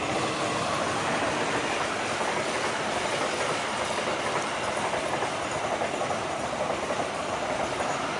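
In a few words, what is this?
noise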